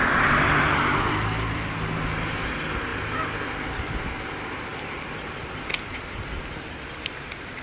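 A motor vehicle passing by: road and engine noise swells to a peak about half a second in, then fades away over the next several seconds. A few light, sharp clicks come near the end.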